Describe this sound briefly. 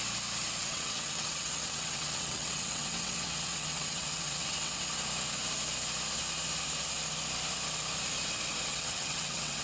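The 13 HP Honda single-cylinder engine of a band sawmill running steadily.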